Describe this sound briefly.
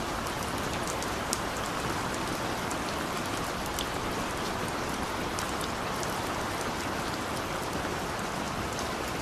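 A steady, even hiss with scattered faint ticks through it.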